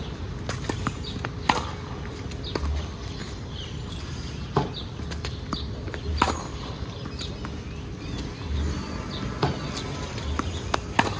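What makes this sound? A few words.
impacts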